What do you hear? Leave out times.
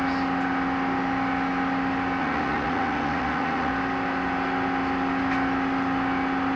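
A ferry's engines and onboard machinery droning steadily while the ship berths: a constant low hum with a fainter whine above it, unchanging in pitch.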